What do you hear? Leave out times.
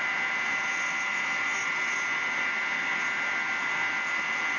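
CNC router spindle running at a steady high whine while the bit mills a pocket in sheet stock, level and pitch unchanging throughout.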